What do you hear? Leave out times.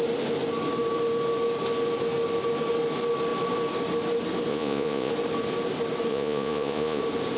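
SNCF gas-turbine turbotrain running with its turbine engine: a steady whine over a broad rushing noise.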